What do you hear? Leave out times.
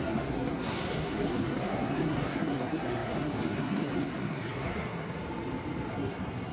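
Korail Line 1 electric commuter trains running on the tracks, wheels on rail.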